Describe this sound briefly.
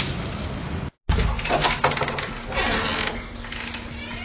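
Rustling and handling noise with several sharp clicks.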